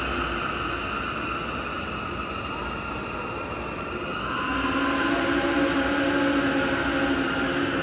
Moabit, Berlin, Deutschland - Berlin. Hauptbahnhof - ICE am Gleis 7
Standort: Gleis 7. Blick Richtung Gleis.
Kurzbeschreibung: Geräuschkulisse des Bahnhofs, Ansage, Einfahrt ICE, Fahrgäste, Abfahrt ICE.
Field Recording für die Publikation von Gerhard Paul, Ralph Schock (Hg.) (2013): Sound des Jahrhunderts. Geräusche, Töne, Stimmen - 1889 bis heute (Buch, DVD). Bonn: Bundeszentrale für politische Bildung. ISBN: 978-3-8389-7096-7